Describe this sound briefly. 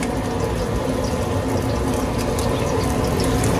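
Chicken pieces frying in hot oil in a steel wok, with a steady sizzle.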